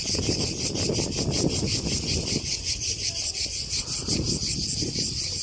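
Cicadas singing in a steady chorus, a high, fast-pulsing buzz. A ragged low rumble lies underneath, strongest in the first half.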